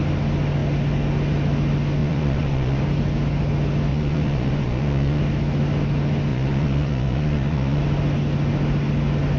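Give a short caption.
Truck engine running at a steady low drone with tyre and road noise, heard inside the cab while rolling down a long downhill grade. The hum holds one even pitch throughout, with no shifts or revving.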